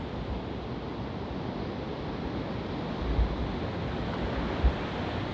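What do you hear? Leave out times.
Ocean surf: a steady rush of waves breaking on the shore.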